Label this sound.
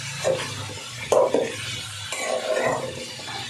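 stirring food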